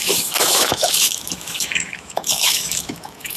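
Clear plastic shrink-wrap crinkling and crackling as it is peeled off a cardboard box and crumpled by hand, in irregular crackles.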